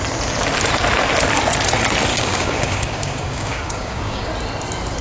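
Woodland ambience: a steady low rumble with faint bird calls, and a brief flurry of sharp clicks or knocks about one and a half seconds in.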